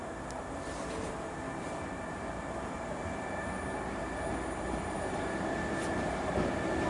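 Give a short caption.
A loaded train of freight hopper wagons rolls past.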